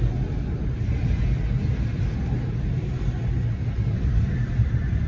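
Freight cars (covered hoppers and tank cars) rolling steadily past a grade crossing: a continuous low rumble of wheels on rail, heard from inside a stopped car.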